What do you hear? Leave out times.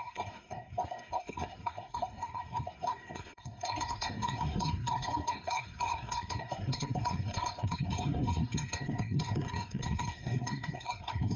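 Bells worn by cattle clanking and ringing continuously as the animals walk, with many quick, irregular strikes.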